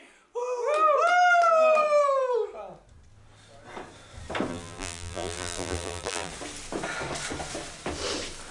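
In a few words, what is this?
cheering voices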